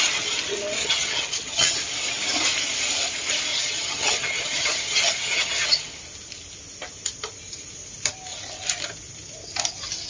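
A big pot of small freshwater clams (hến) at the boil being stirred with a metal slotted skimmer, a dense hissing churn of shells and bubbling water. About five and a half seconds in it drops away sharply, leaving scattered clinks and taps of the skimmer against the pot.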